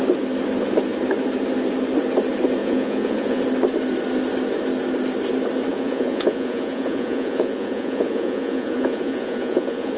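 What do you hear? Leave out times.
Safari game-drive vehicle's engine running at low revs as the vehicle creeps forward.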